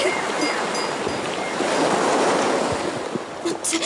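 Sea waves washing. One swell builds to a peak about halfway through, then ebbs away.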